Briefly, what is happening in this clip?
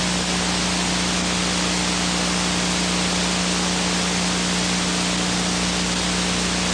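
Steady hiss with a constant low hum and fainter steady tones above it, the playback noise of a blank stretch of videotape.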